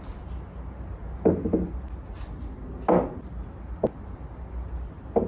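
Small ceramic vases being set down on a wooden tabletop: five short knocks, the loudest about halfway through.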